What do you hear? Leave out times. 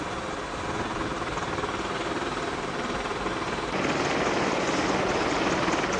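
Helicopter running.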